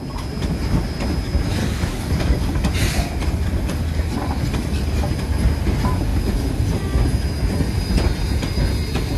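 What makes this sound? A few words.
steam train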